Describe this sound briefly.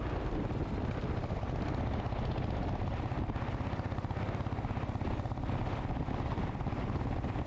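Royal Enfield motorcycle engine running steadily at road speed, its exhaust heard close to the microphone.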